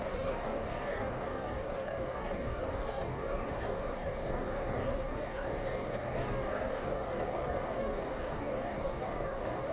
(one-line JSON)
{"title": "Taipei, Taiwan - Take the MRT", "date": "2012-12-07 17:00:00", "latitude": "25.02", "longitude": "121.52", "altitude": "14", "timezone": "Asia/Taipei"}